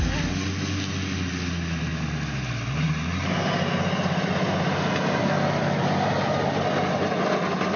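Valtra T234 tractor working with a Krone loader wagon: the engine's pitch sags, climbs back about three seconds in, then runs steady and a little louder.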